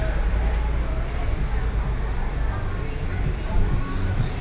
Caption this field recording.
walking on the Road, Various shops voices, Tourists, Traffic Sound